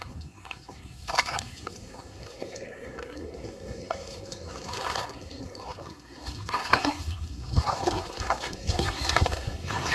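Shallow pond water sloshing and trickling in small, irregular splashes that grow busier in the second half, with a faint steady hum underneath.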